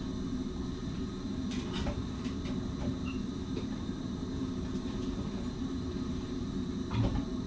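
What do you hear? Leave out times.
Steady hum in the driving cab of an SGMM Sprinter electric train standing still before departure, with scattered sharp clicks and knocks.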